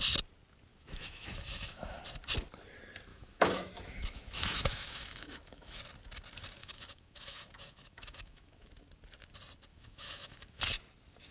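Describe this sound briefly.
Steel gears and parts of a lathe's reverse gear train being handled and fitted by hand: irregular metal clicks, clinks and short scrapes, a few sharper clicks standing out above the rest.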